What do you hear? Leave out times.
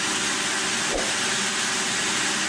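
Steady hissing noise of sawmill machinery running.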